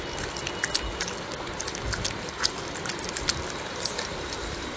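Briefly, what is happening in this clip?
Shih Tzu puppies licking and lapping syrup from an oral syringe: many small wet clicks scattered over a low rumble.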